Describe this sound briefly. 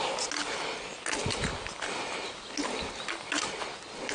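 Footsteps on a path at a steady walking pace.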